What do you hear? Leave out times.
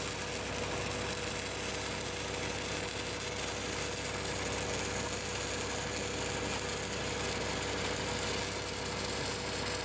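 Stick-welding arc crackling steadily as a 6010 rod runs a downhill root pass on steel pipe, over the steady running of an engine-driven welding machine.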